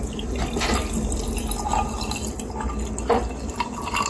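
Cold brew coffee being poured in a steady stream over crushed ice in a glass tumbler. A few light clicks are heard, with one sharp click about three seconds in.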